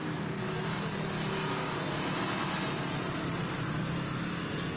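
Small off-road vehicle engines, ATVs and a side-by-side UTV, running steadily with a low, even hum.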